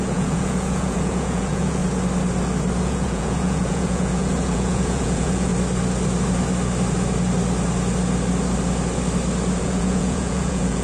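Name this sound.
barge engine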